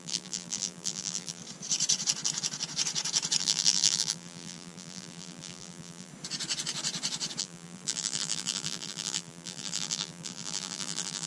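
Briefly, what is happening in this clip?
Rapid back-and-forth strokes of a hand-held sanding stick rubbing the steel bolt stop latch of a Benelli SuperNova shotgun, smoothing the freshly modified latch.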